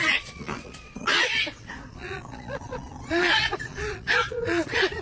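Tabby cat yowling in a run of short cries that rise and fall in pitch, with a few louder noisy bursts between them.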